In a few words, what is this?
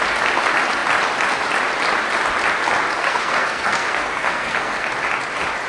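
applause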